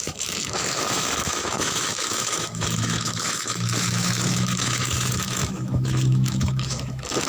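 Plastic wrapping crinkling and rustling as it is handled and pulled off a new toy. A low steady hum runs underneath from about two and a half seconds in until near the end.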